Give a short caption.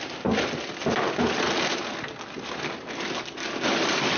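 Clear plastic bag crinkling and rustling as a boxed plastic photo-studio unit is worked out of it, with a few sharp knocks, the loudest sounds, as the unit is handled on the table.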